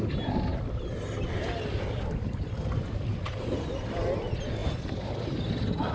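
Steady low rumble of a sportfishing boat's engine, mixed with wind on the microphone. Faint voices come from elsewhere on deck.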